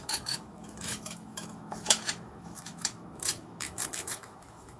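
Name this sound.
metal file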